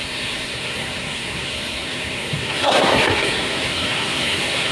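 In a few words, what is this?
river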